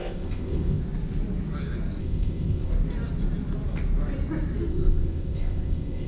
Brussels, Midi Station, a homeless person cant sleep here
Brussels, Midi Station, a homeless person can sleep here